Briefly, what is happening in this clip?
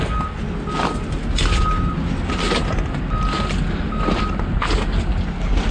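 Footsteps crunching on gravel.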